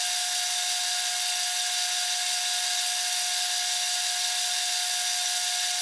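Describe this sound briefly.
Metal lathe parting off a thick-walled aluminium tube.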